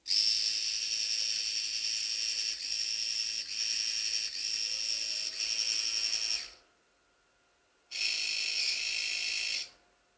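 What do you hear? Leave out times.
Small electric motor switched on and off through a computer's parallel port.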